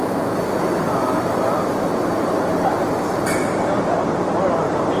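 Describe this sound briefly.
Loud, steady factory-floor noise.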